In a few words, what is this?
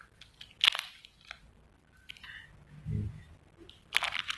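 plastic packaging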